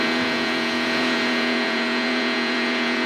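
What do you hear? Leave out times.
Kawasaki ACK 302 electric pressure washer running steadily under load: a constant motor-and-pump hum with a fixed pitch, together with the hiss of its water jet as it rinses soap off a car.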